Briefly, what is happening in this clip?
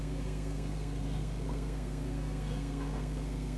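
Steady low electrical hum made of several low tones, unchanging throughout.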